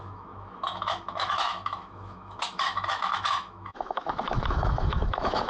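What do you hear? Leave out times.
.338 Lapua Magnum brass cartridges clinking against each other and the case as they are lifted out of a foam-lined hard case, in several short clusters of small metallic clicks.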